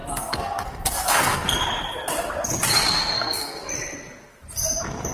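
Badminton play in a large hall: racket strikes on the shuttlecock and footfalls on the wooden floor as short sharp knocks, with high shoe squeaks, all echoing in the hall.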